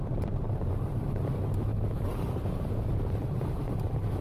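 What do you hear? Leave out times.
Car engine and road noise heard from inside the cabin while driving.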